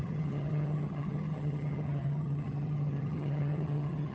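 Pregame show soundtrack over an arena PA: a loud, steady, engine-like low rumble that eases off slightly near the end.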